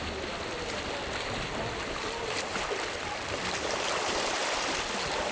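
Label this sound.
swimming splash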